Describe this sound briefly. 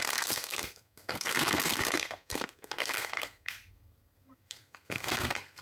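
Plastic candy bag crinkling in several bursts as hands work it open and reach in for jelly sweets, with short pauses between the bursts.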